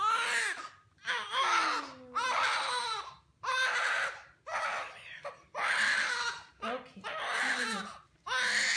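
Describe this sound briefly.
Newborn baby girl with a cleft palate crying.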